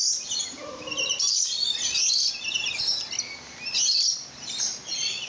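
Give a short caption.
Aviary birds, lorikeets among them, calling in a dense, nearly unbroken chorus of short, high-pitched chirps.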